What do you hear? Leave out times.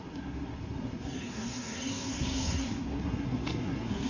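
A workshop machine motor humming steadily, with a handful of sharp metal knocks and clinks scattered through it.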